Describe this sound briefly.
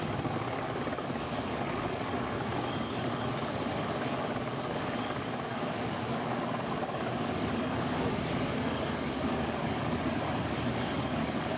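VH-60N White Hawk presidential helicopters flying low and setting down, their rotors and turbine engines running loud and steady.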